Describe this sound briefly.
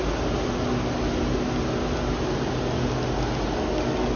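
A parked passenger train's diesel engines running steadily with a low hum, while suitcase wheels roll along the platform.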